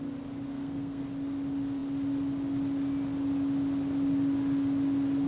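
A steady low drone tone held on one pitch, slowly swelling louder, over a soft noisy wash.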